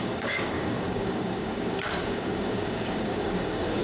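Smoked streaky bacon sizzling steadily in a frying pan on a hot hob, with the kitchen extractor hood running. There are a few light clinks against the pan, the clearest about one and a half seconds in.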